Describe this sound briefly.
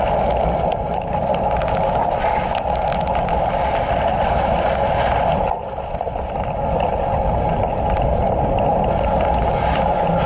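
Steady running noise of a vehicle under way, with a few brief dips.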